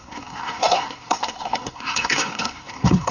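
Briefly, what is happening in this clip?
Metal spoons scraping and clicking against the insides of young green coconut shells as the soft flesh is scooped out, in a quick, irregular run of scrapes and taps.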